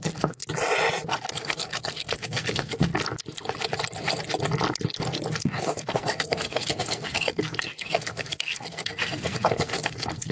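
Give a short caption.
Close-miked eating sounds: noodles in spicy sauce being slurped and chewed, with wet smacking and sucking noises throughout.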